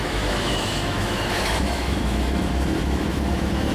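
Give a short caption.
Big motorcycle engine running steadily, with road noise.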